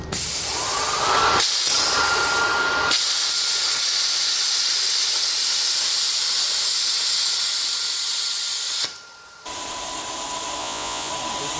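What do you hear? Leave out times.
Thermal Dynamics Cutmaster 60i X plasma cutter cutting eighth-inch mild steel.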